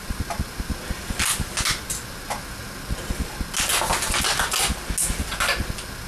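Thin aluminium foil tray crinkling and clicking as raw mince is pulled out of it by hand, in a short cluster about one and a half seconds in and a longer run from about three and a half to five and a half seconds in.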